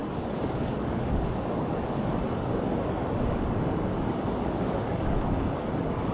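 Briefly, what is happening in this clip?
Steady rushing of river water, an even noise with no breaks.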